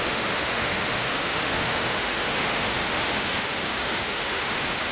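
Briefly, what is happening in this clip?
Small rock waterfall: a loud, steady rush of falling water with no break.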